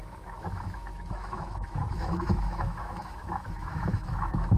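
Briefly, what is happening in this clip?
Water splashing and rushing against the hull of a plastic fishing kayak as it moves through choppy sea, uneven with each wave, over a low wind rumble on the microphone.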